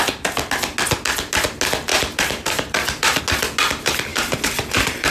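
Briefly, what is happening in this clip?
A deck of tarot cards being hand-shuffled.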